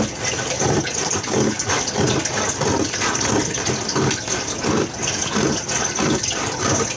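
Scissors snipping through a cardboard box and its clear plastic window, in a steady run of short sharp cuts about two to three a second.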